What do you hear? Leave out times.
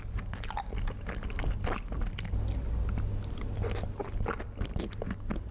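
Close-miked ASMR eating: wet chewing, biting and lip smacking of xiaolongbao soup dumplings, with many quick sharp mouth clicks.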